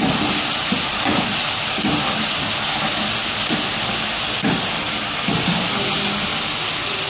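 Potato fries deep-frying in hot oil in a wok, a steady sizzle, while a wire-mesh spider strainer stirs them and knocks lightly against the pan about six times.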